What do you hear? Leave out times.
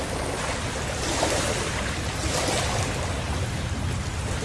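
Small waves on a lake lapping and splashing in uneven swells, over a low wind rumble.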